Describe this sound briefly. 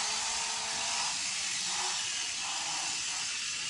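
Small electric motor of a mini RC car whirring, its pitch rising and falling again and again with the throttle, over a steady hiss.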